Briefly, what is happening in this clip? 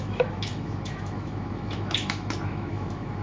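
A whisk stirring flour and water in a metal bowl, with many scattered clicks and taps of the whisk against the bowl, while water is poured in from a plastic jug to mix a batter. A steady low hum runs underneath.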